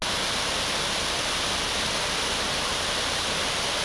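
Waterfall pouring over rocks: a steady, even rush of falling water that starts abruptly just after the beginning and cuts off suddenly at the end.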